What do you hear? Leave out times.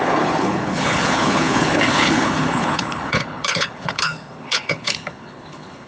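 A passing vehicle.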